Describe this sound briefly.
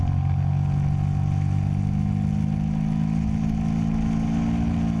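Sport-bike engine heard from on board at track speed, its pitch climbing, stepping at a gear change, falling away and climbing again as the rider works the throttle, over a steady rush of wind.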